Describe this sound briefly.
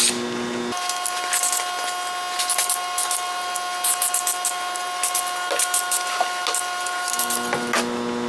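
Steady mains hum.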